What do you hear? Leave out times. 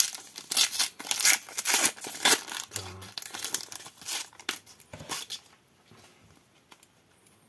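Wrapper of a Formula 1 Turbo Attax trading-card pack being torn open and crinkled.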